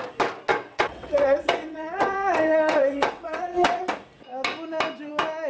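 A hammer striking a sheet-metal panel in steady blows, about three a second, while a man sings a slow tune over the hammering from about a second in.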